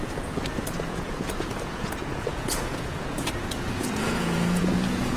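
City street sounds: a steady traffic hum with scattered sharp clicks of boot heels on a concrete sidewalk as people walk. A low steady hum swells about four seconds in.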